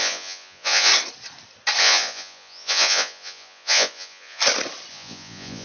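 A short-handled digging hoe striking and scraping into dry, stony soil, about one stroke a second, six strokes in all, digging out a pit.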